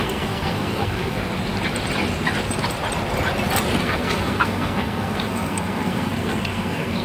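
A group of puppies playing, heard as scattered short clicks and small squeaks over a steady low hum.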